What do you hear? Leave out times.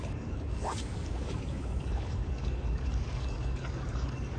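Wind rumbling on the microphone, with small waves lapping and splashing against shoreline rocks in brief bursts.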